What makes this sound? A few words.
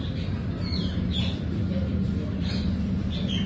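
bird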